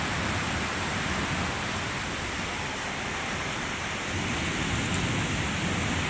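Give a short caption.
Steady rain pouring down, with low rolls of thunder rumbling through it several times.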